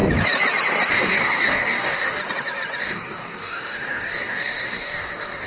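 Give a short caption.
High-pitched whine of a child's mini motorbike motor running.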